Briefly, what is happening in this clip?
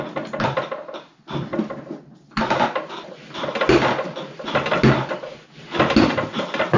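A rolling pin rolled back and forth over tortilla dough on a floured wooden tabletop: a series of short rolling strokes with light knocks between them.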